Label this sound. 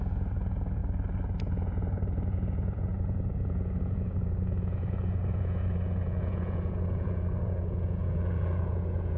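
motor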